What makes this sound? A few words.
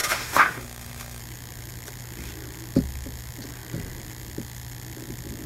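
paper handling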